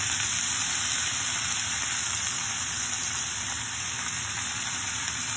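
Hot oil sizzling steadily in a frying pan as freshly washed, still-wet spinach leaves are piled onto fried vegetables; the sizzle eases slightly as it goes on.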